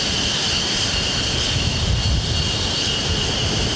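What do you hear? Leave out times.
Fighter jet engines running at taxi power.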